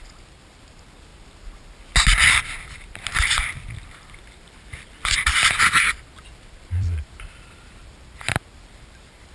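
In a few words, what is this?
kayak paddle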